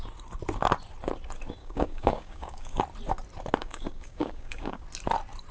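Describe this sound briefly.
Close-miked chewing and biting.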